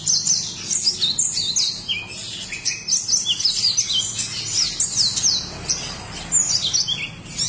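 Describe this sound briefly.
Yellow-fronted (Mozambique) canary singing a fast, continuous stream of high twittering chirps.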